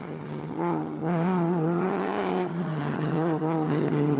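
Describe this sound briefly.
Peugeot 309 GTI16 rally car's 16-valve four-cylinder engine revving hard through bends, its pitch climbing and dropping with gear changes and lifts. The sound is in several passes broken by sudden cuts.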